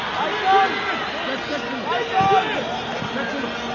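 Stadium crowd noise at a football match: many voices overlapping, calling and singing over a steady hubbub.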